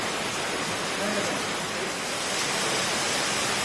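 Rain pouring down steadily, an even loud hiss of falling water, with faint voices under it.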